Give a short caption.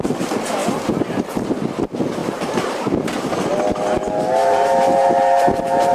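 Railway carriage running along, its wheels clattering over the rails with a constant rumble.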